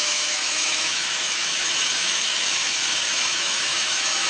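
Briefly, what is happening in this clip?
Hand-held electric angle grinder with a buffing wheel running steadily while polishing a steel plate, the spinning wheel rubbing across the metal. The motor's whine drifts slightly up and down in pitch as the pressure on the work changes.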